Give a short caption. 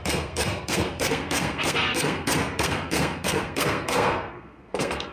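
A hammer driving a nail down through a wooden board into the post beneath.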